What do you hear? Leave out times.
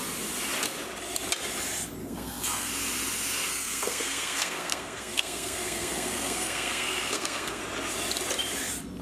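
Air rushing through a vacuum tube lifter as it grips and lifts a plastic crate: a steady hiss, broken by several brief dips, with a few light clicks.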